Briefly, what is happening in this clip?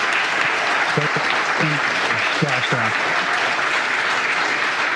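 Steady applause from a crowd greeting the Crew Dragon capsule's splashdown.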